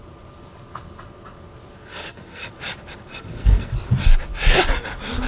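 Near-quiet room at first, then from about halfway in a person's short, breathy, stifled laughs and breaths that grow louder toward the end.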